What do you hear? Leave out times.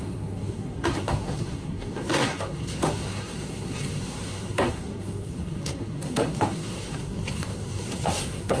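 A gloved hand kneading and turning marinated lamb steaks in a plastic basin.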